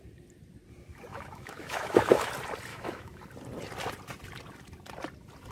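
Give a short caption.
Splashing and sloshing in shallow muddy water as hands grope through the mud.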